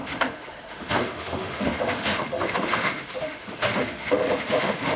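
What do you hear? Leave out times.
Large concrete pipes rolling off a flatbed trailer and crashing onto the ground and against each other. The result is an irregular run of loud knocks and thuds, about a dozen over the stretch.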